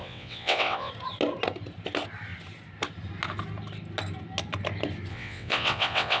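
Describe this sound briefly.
Small plastic toy kitchen pieces being handled and set down on a stone floor: scattered sharp clicks and taps.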